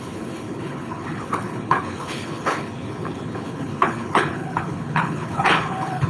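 A glass bowl clinking and knocking as dough is kneaded by hand in it: about nine irregular sharp knocks, some ringing briefly, the loudest about five and a half seconds in.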